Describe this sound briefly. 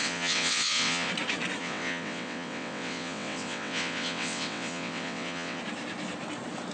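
Husky puppies and an adult husky playing together, with steady dog panting and a few short sharp noises.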